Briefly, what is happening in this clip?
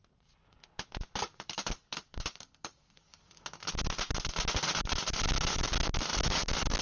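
A heap of small firecrackers going off on concrete.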